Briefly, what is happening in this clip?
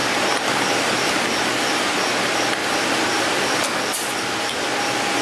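A 502 CNC spring-forming machine running steadily.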